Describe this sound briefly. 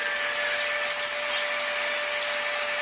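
Steady machine whine made of several held tones.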